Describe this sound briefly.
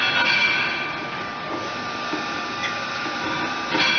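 The River Don Engine, a 1905 Davy Brothers 12,000 hp reversing steam engine, running.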